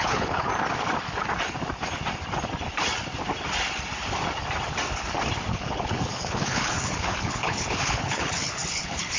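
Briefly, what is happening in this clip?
Passenger train coaches rolling slowly over yard trackwork: steady running noise with irregular sharp clacks of the wheels over rail joints and points.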